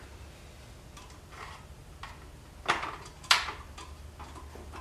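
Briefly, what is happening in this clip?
Metal hand tools and small engine parts clinking and knocking as they are handled and set down on a workbench.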